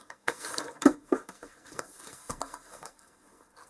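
Handling noise from a cardboard crisps-tube housing being turned and shifted on a workbench: an irregular run of knocks, clicks and short scrapes, the loudest knock about half a second in.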